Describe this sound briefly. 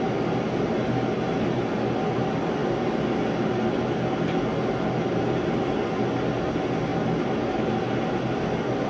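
Propane shop heater running with a loud, steady, even rushing noise.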